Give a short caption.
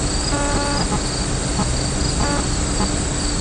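Insects trilling steadily and high-pitched in the yard.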